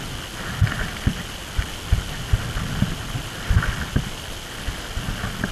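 Irregular dull low thumps, a few each second, with a faint rustle: handling bumps on a head-mounted action camera as fly line is stripped in by hand.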